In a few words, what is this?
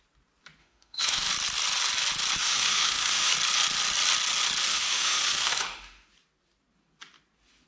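power ratchet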